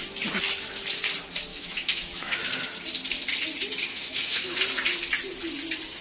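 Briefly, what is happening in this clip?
Water from a garden hose splashing over a heifer and onto a wet concrete floor: a steady spattering hiss with many small splashes.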